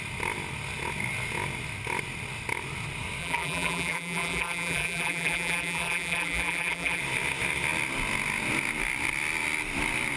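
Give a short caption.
Yamaha YFZ450R quad's single-cylinder four-stroke engine racing at full throttle, its pitch climbing and dropping as the rider works through the gears and corners, with other racing ATV engines around it. The sound is picked up from the rider's helmet.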